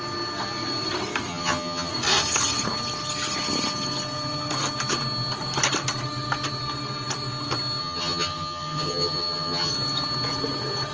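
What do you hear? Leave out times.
A steady mechanical running sound from a motorized shop tool during a tire puncture repair.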